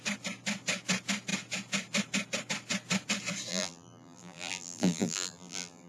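Mesh strainer full of wheatgrass pulp jiggled on the rim of a pitcher to shake the juice through, rattling in a fast, even run of taps about six a second that stops about three and a half seconds in. A few louder knocks follow near the end as it is lifted away.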